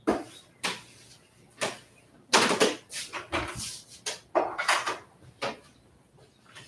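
Knocks, clatters and rustles of household things being handled and moved about while tidying a room: about a dozen sharp sounds in quick, uneven succession, busiest in the middle and tailing off near the end.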